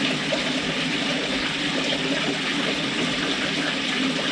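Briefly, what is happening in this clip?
A steady, even hiss like trickling water, unchanging in level.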